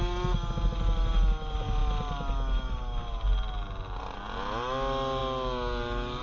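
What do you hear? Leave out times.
Onboard sound of a Polini racing minibike's small engine revving hard.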